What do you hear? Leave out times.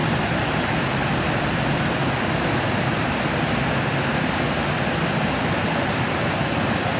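Steady, unbroken rush of water pouring over a small weir (grojokan).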